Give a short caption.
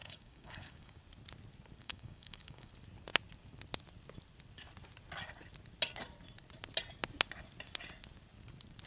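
Bacon sizzling in a steel frying pan over a campfire, with frequent sharp pops and crackles from the fire and pan.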